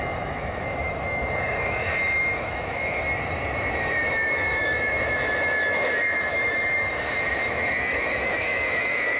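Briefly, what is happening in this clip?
Tupolev Tu-154M airliner on final approach with its three rear-mounted Soloviev D-30KU-154 turbofans: a steady jet rush with a whining tone that grows louder as the aircraft nears and wavers in pitch.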